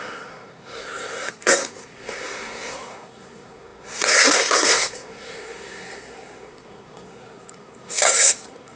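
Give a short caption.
Bubble gum being blown into big bubbles.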